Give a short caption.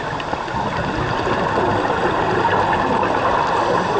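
Underwater sound of scuba breathing.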